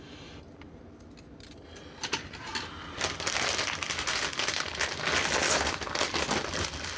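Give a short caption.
Plastic kit bags crinkling and rustling as plastic model-kit runners are handled and unwrapped.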